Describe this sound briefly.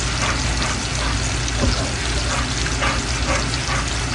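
Thick condensed-milk and egg-yolk yema mixture cooking in oil in a nonstick frying pan over medium heat, sizzling softly while a spatula stirs and scrapes through it.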